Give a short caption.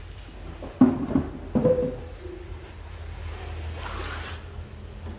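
Handling noise of objects being moved and set down.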